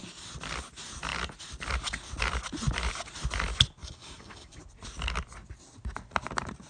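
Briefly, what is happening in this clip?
Fingers rubbing and scraping over a Verage suitcase's plastic three-dial combination lock and the fabric around it, with several sharp clicks from the lock.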